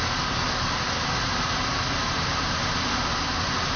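Steady background hiss with a low hum, unchanged throughout, between spoken lines of a voice recording.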